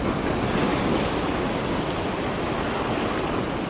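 Ocean surf breaking and washing in over the shallows, a steady rushing wash that swells slightly about a second in, with wind blowing on the microphone.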